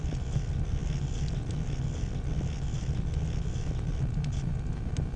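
Large building fire burning: a steady low rumble of flame with scattered sharp crackles and pops of burning timber.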